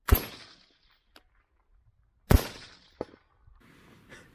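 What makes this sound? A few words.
rifle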